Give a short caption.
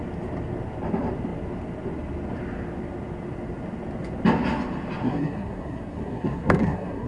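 Inside a stationary lorry cab: a steady low hum under hiss, with scattered knocks and clanks.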